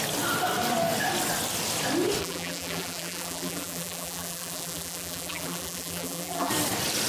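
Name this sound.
water spray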